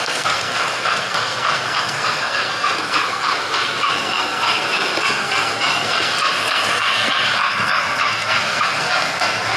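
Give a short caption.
Model trains running around a model railway layout: a fast, continuous clicking and clatter of small wheels over the rail joints, with motor hum.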